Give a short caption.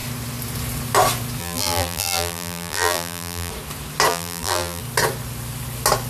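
Metal spatula scraping and clinking against a stainless steel wok while stirring sautéing pork pieces in hot fat.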